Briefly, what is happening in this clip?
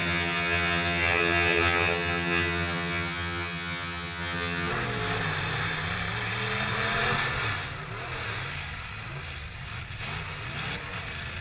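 Demolition derby car engines revving up and down, more than one at once.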